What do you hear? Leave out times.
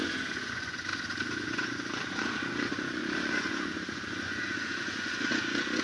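Kawasaki KLX150 dirt bike's single-cylinder four-stroke engine pulling away and running at low speed on a gravel track.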